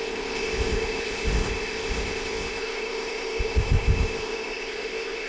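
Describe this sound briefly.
Cordless drill with a hole saw cutting into a stud wall.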